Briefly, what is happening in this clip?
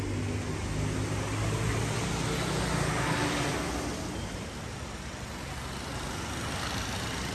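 Road traffic.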